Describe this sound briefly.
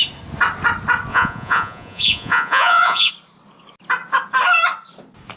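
Chicken clucking over and over in short quick runs.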